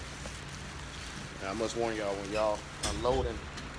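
A voice talking indistinctly in two short stretches, over a steady outdoor hiss of rain and a low steady hum, with one sharp click about three seconds in.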